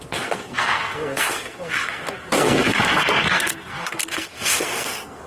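A single shot from a CZ 452 .22 rimfire bolt-action rifle: a sharp crack a little under two and a half seconds in, with a short noisy tail. About a second and a half later come quick metallic clicks as the bolt is worked and the spent case is ejected.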